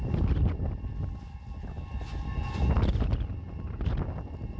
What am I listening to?
Soundscapes > Nature
A gale force wind is blowing through an empty warehouse in New Jersey at night, making an eerie high-pitched soundscape. I recorded on my Samsung phone so you will hear wind noise in the recording from the mic on the phone. Maybe you can cut around it, I will try eventually to do that.